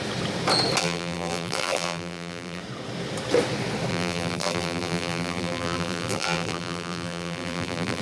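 A ladle stirring thick curry in an open pressure-cooker pot, knocking sharply against the pot several times, with a quick cluster of knocks about one and a half seconds in. Under it runs the steady hum of the kitchen chimney (range hood) fan.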